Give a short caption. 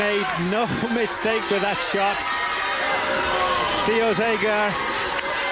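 Speech: a television commentator talking over a soccer match broadcast, with a steady noisy background beneath the voice.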